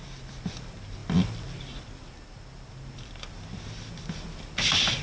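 Paper card being handled on a cutting mat: a soft tap about one and a half seconds in, then a short cluster of rustles and taps near the end as the card is picked up.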